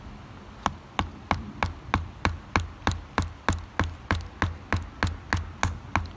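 A 7-inch Anglo Arms knife chopping over and over into the end of a wooden staff to cut a shelf in it. About eighteen sharp knocks, roughly three a second, start about half a second in and stop shortly before the end.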